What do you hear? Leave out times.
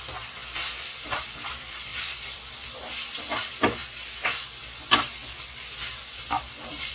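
Ground pork and chopped vegetables sizzling in a nonstick frying pan while being stirred with a spatula, which scrapes and clicks against the pan.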